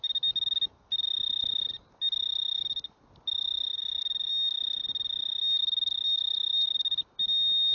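Handheld metal-detecting pinpointer sounding a steady high-pitched tone as it is probed through wet gravel, cutting out briefly a few times and stopping about a second before the end: it is signalling a metal target in the pile.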